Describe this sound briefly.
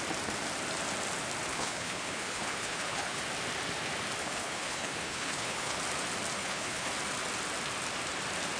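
Heavy thunderstorm downpour: rain pouring steadily onto pavement and grass, a dense, even hiss.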